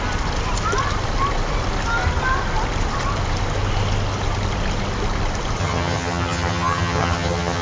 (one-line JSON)
{"title": "Peachtree Dunwoody Rd, Atlanta, GA, USA - Little Nancy Creek", "date": "2021-02-21 16:30:00", "description": "A recording made along Little Nancy Creek. The trickling of water is the predominant sound, but children in the background are still quite audible. There are birds and other environmental sounds interspersed throughout the recording. A dried leaf can be heard rustling in close proximity to the left microphone at the end of the recording. This recording was made using the \"tree ears\" strategy, whereby the microphones were mounted on each side of a medium-sized tree. The result is a large stereo separation.\n[Tascam Dr-100mkiii & Primo EM272 omni mics)", "latitude": "33.86", "longitude": "-84.36", "altitude": "277", "timezone": "America/New_York"}